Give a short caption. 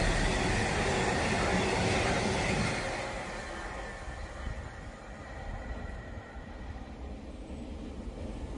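DB Cargo Class 66 diesel locomotive running light through a station.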